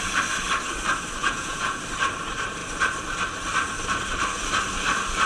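Toboggan sliding fast down a metal chute: a steady hissing rush with frequent short clicks and rattles as the sled runs along the track.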